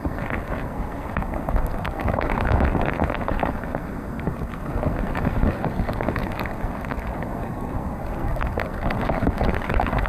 lake Alausas, Lithuania, ice
hydrophone between the broken ice on the lake